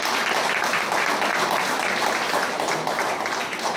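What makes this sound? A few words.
applause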